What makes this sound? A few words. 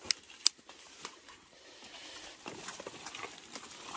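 leaves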